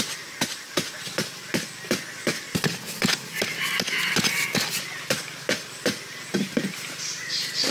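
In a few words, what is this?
digging tool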